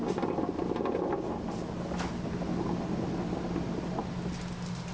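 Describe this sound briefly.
Food-prep handling sounds over a steady machine hum: skewered hot dogs shifted in plastic trays and diced potato cubes tipped from a plastic cutting board into a plastic food bin, rattling and rustling in two louder stretches, with a few sharp clicks.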